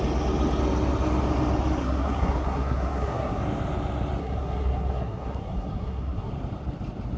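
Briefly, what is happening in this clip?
Class 43 HST power car 43004 departing under power, its MTU V16 diesel engine growing steadily louder as it passes close.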